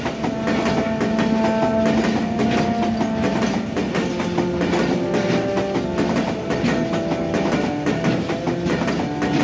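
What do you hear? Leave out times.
A long freight train of oil tank wagons rolling past close by, its steel wheels clattering over the rail joints in a steady clickety-clack.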